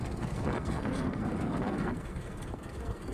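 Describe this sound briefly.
Fishing boat's engine running steadily at sea, with wind and water noise on the microphone.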